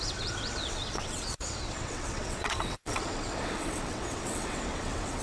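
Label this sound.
birds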